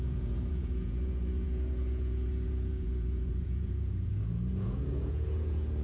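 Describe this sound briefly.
Four-cylinder race car engine heard from inside the car's cabin, running at low, steady revs.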